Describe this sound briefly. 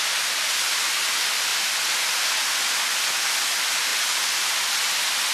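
Mountain stream running over rocks: a steady, even rush of water.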